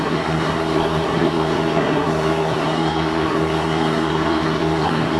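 Yanmar diesel engine idling steadily with an even hum.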